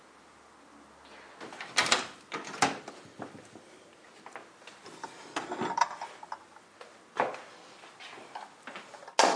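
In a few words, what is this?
dishes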